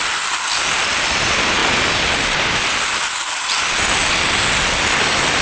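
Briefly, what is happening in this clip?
Power grinder's abrasive disc grinding the edge of a piece of scrap steel channel.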